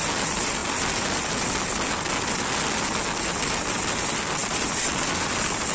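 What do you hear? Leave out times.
Steady rushing noise of a moving train heard from inside the coach: wheels running on the rails together with wind, even and unbroken, with no distinct clickety-clack standing out.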